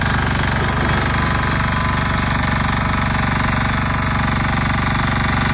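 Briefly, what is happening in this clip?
KOOP diesel engine of a tracked mini dumper running steadily while it drives the hydraulic self-loading shovel, with a few brief scraping, loading noises on top.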